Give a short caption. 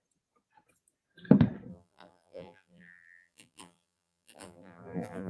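Scattered faint clicks and taps.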